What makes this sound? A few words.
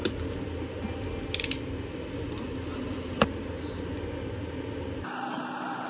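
air purifier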